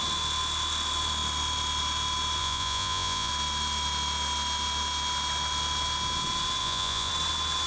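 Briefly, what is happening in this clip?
Electric motors and rotors of a WLToys V912 RC helicopter in flight, recorded up close by the camera mounted on it.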